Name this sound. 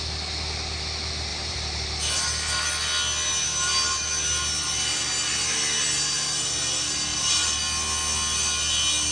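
table saw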